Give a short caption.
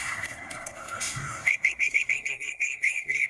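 Caged Javan myna (jalak kebo) calling, with mixed clicks and short whistles.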